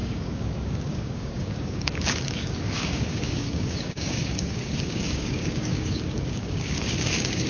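Outdoor field ambience: a low rumble, like wind on the microphone, with dry grass and mulch rustling and crackling now and then, most about two seconds in and again near the end.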